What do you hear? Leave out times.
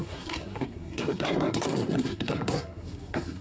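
Harbor Freight bench drill press running a hole saw through particle board.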